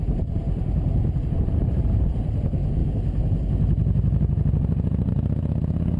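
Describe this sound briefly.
Motorcycle's V-twin engine running at road speed, heard from the bike's own camera with wind rushing over the microphone.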